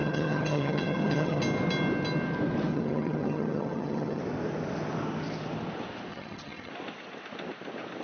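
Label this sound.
locomotive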